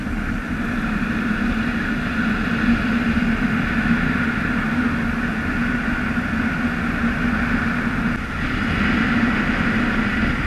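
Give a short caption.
Airflow rushing over the microphone during a paraglider flight.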